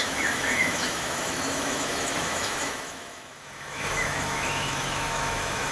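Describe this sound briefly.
Black redstart nest: faint, thin high chirps and sharp ticks over a soft hiss.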